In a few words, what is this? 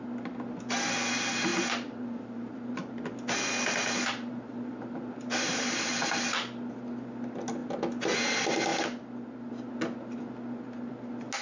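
electric screwdriver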